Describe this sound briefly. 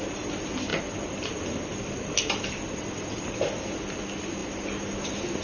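A cricket trilling steadily and high-pitched throughout, with a few faint clicks and smacks from eating rice by hand off plates.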